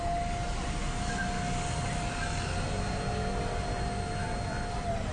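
Cotton candy vending machine's spinner head whirring at a steady pitch, then spinning down with a falling whine about four and a half seconds in as the candy is finished. A steady low rumble of street traffic runs underneath.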